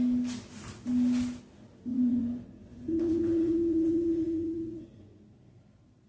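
Workout interval timer counting down: four short beeps about a second apart, then one long, slightly higher beep about two seconds long that marks the start of the next exercise interval. Heavy breathing is heard between the first beeps.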